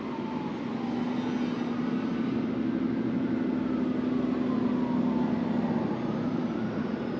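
A motor vehicle passing by: a steady engine hum that grows louder to a peak about four and a half seconds in and fades near the end, with its pitch sliding down and then up.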